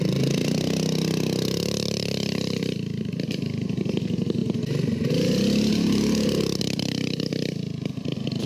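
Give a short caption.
Mini bike's Predator 212cc single-cylinder four-stroke engine running and revving up and down as it pulls away through its torque converter, over a steady hiss of heavy rain.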